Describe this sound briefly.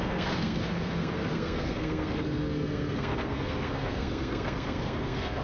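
Car driving along at a steady level: continuous engine and road noise with a low hum.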